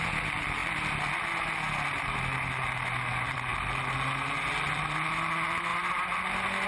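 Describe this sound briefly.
Formula Enterprise open-wheel race car's engine heard onboard at racing speed.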